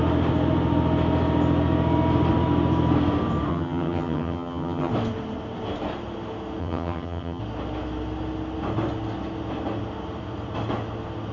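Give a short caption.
KiHa 120 diesel railcar running under power, its engine drone steady and a gear whine slowly rising in pitch.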